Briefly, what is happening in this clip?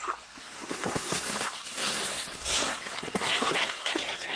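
Feet wading through a shallow creek, with irregular splashing and sloshing of the water over the trickle of the stream.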